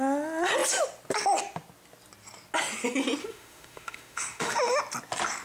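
A person sneezing loudly "ah-choo": a rising "ahh" that ends in a sharp "choo" about half a second in, with more short sneezes around two and a half and four and a half seconds in.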